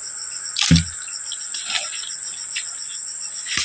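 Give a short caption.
Steady high-pitched drone of insects, with scattered knocks and thuds of cut log rounds and branches being handled.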